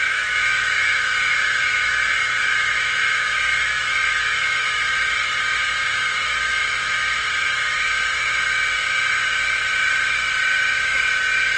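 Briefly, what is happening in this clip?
Maxtor XT-8380S full-height 5.25-inch SCSI hard drive spinning: a steady, high-pitched whine from its spindle motor and platters.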